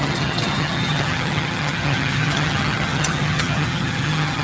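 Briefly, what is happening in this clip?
Battery-powered ride-on toy jeep driving across asphalt. Its electric motors and hard plastic wheels make a steady low rumble, with a few faint clicks over it.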